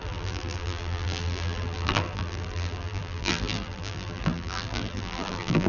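Car door latch clicking and the door of a 1971 Dodge Demon opening, with a few knocks as someone climbs into the driver's seat. Under it runs the steady low hum of an idling vehicle.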